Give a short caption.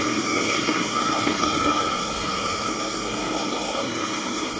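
Steady underwater hiss picked up by a camera in its housing as it is dragged along a sandy bottom on a fishing rig, with a faint steady hum under it, slowly fading.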